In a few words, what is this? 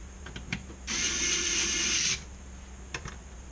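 electric screwdriver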